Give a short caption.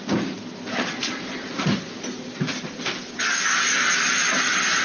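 A few faint knocks.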